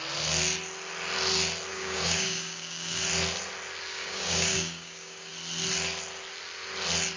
Electric Toothbrush Flyby
Flybys of an electric toothbrush.
electric, flyby, fly-by